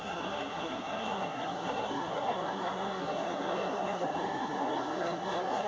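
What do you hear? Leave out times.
Chicago 'L' subway train pulling out of an underground station and accelerating past: a steady rumble of wheels and running gear that grows a little louder.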